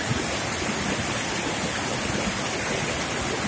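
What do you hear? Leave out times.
Rocky mountain stream tumbling over boulders in small cascades: a steady rush of water with a few brief louder splashes.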